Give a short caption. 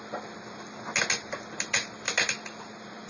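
A cat scratching and scrabbling with its claws in a fabric storage bin as it climbs inside: irregular light clicks and scratches.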